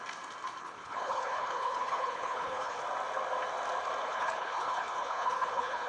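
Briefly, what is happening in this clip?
Underwater ambience: a steady crackle of many tiny clicks with a few sharper ticks.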